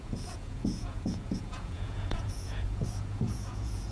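Stylus drawing on an interactive display screen: a run of short scratchy strokes and light taps as lines and boxes are drawn, with one sharp click a little past the middle.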